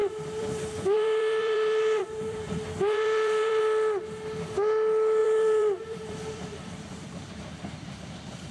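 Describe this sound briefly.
Steam locomotive working, a steady rhythm of exhaust beats with hissing steam.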